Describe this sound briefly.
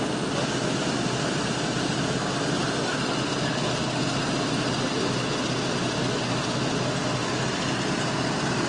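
Fire truck's engine running steadily, with a constant loud, even hiss over it.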